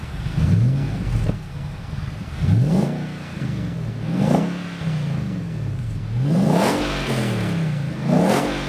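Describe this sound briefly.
Nissan Y62 Patrol's 5.6-litre V8 through an AVO cat-back exhaust, revved again and again in short blips that rise and fall in pitch.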